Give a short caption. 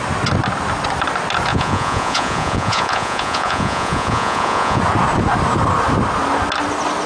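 Handling noise on a handheld camcorder: scattered small clicks and taps at irregular intervals over a light steady hiss.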